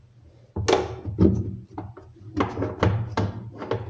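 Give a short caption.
Plastic knocks and thuds from the lid of a Fluval 306 canister filter being worked and pressed down onto the canister body, about twenty irregular hits in a row.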